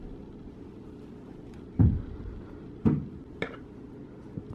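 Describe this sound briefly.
Steady low background hum.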